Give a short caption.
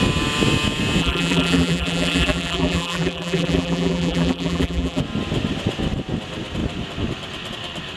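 Rieju SMX 50cc two-stroke moped engine running on the move, heard from the rider's helmet.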